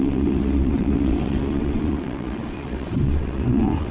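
A red fabric lint brush stroking through a cat's fur, making soft swishes about once a second over a low steady rumble.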